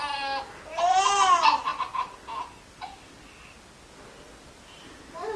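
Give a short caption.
Twin baby girls laughing and giggling.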